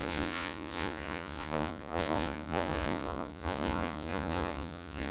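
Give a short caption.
Freight train of wagons carrying lorry trailers passing close by: a loud, continuous rush with a rapid clickety-clack of wheels over the rail joints.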